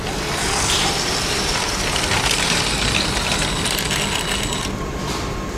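Small electric motor of a LEGO model train whirring, with its wheels clattering on plastic track. The sound fades near the end.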